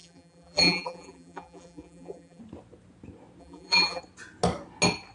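A metal spoon clinking against a cereal bowl: one clink about half a second in, then three quick clinks near the end, each with a short ring.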